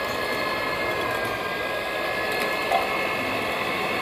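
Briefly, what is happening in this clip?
Moulinex electric hand mixer running steadily, its beaters whipping mascarpone, powdered sugar and cream into a thick cream.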